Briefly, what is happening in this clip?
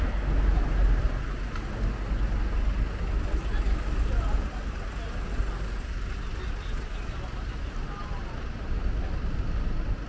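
City street ambience: a steady low rumble of road traffic, with passers-by talking.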